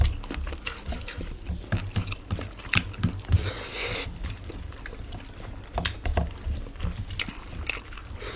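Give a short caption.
Close-up chewing and biting of chicken fried rice and noodles eaten by hand, with wet mouth clicks and smacks and fingers working food on the plates. Scattered low thumps run through it.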